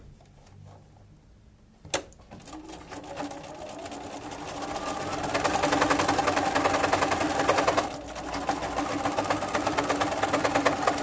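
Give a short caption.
Domestic sewing machine stitching a seam along a zipper through several fabric layers.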